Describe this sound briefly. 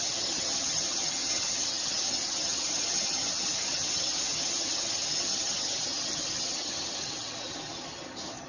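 Dental handpiece with a #2 round bur running with a steady high whine as it cuts an access cavity into a plastic typodont incisor.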